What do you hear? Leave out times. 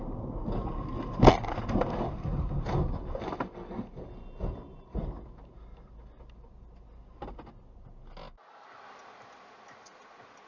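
A car crashing and rolling over, heard from another car's dashcam.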